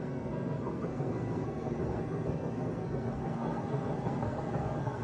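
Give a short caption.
Main spindle drive of a Sunfirm CHT 5680 oil-field CNC lathe running steadily, turning the chuck at 50 RPM in gear 2.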